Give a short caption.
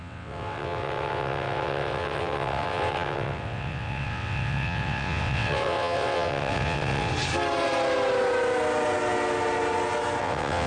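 A freight locomotive's air horn sounds in several blasts.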